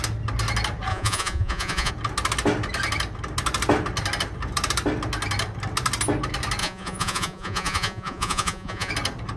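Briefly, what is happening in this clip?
Steel Core 4-ton come-along cable puller being ratcheted by hand.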